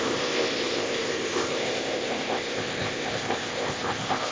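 Handheld butane kitchen blowtorch burning with a steady hissing flame, aimed into a pan of squid frying in oil, with the frying sizzle under it. The torch adds heat because the pan is not hot enough.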